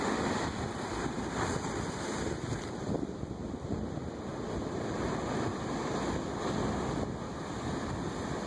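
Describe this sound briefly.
Ocean surf breaking and washing over rocks in a continuous rushing wash that swells and eases, with wind buffeting the microphone.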